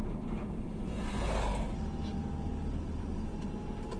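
Steady engine and road rumble of a moving vehicle, with an oncoming vehicle passing by in a brief swell of noise about one and a half seconds in.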